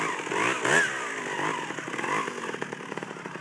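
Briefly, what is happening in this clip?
Trials motorcycle engines blipped on and off as the bikes clamber over steep, rough ground, the pitch swooping up and down in short bursts of throttle.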